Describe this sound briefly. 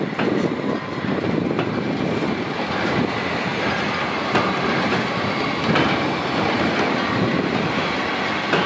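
Freight wagons, cement hoppers and covered boxcars, rolling past close by. Their wheels make a steady rumble, with irregular clacks and knocks over the rail joints.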